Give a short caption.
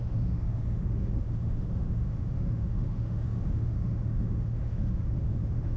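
Boat's outboard motor running steadily at trolling speed, a constant low hum.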